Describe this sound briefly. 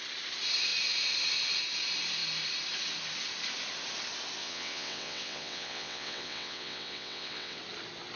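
Seibu 10000 series Red Arrow limited-express train moving slowly away. There are two loud bursts of compressed-air hiss.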